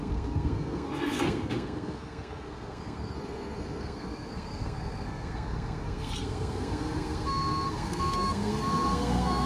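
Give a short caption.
Garbage truck's diesel engine running.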